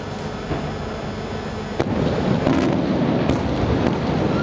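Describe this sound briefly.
Aerial firework shells bursting.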